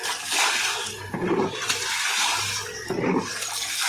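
Water scooped with a container and thrown against a pipe outlet, splashing loudly about every second and a half, over a steady low hum.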